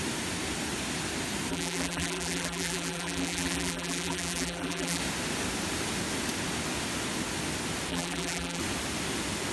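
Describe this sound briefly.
River water pouring over a low-head dam and churning in the white water below it: a steady, deep rushing with no breaks.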